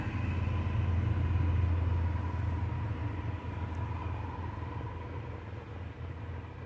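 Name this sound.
rumble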